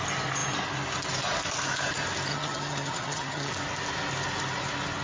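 Steady low machine hum with a few faint ticks about one to two seconds in.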